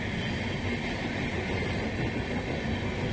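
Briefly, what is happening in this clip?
Indian Railways LHB passenger coaches passing close by at speed: a steady, loud rumble of wheels on the rails, with a faint steady high tone over it.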